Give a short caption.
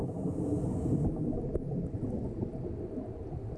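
Muffled underwater noise picked up by a submerged camera: a steady low rumble of water with gurgling from divers' bubbles.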